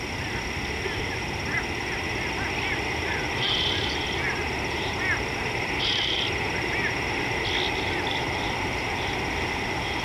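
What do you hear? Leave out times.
Short, high animal calls.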